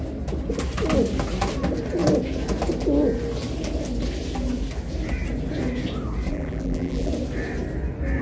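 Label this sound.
pigeon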